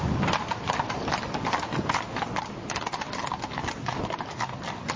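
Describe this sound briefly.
Horses' hooves clip-clopping on cobblestones, several horses passing close at a walk with many overlapping strikes.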